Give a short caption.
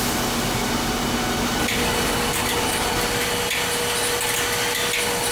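Steady machinery hum whose pitch shifts a few times.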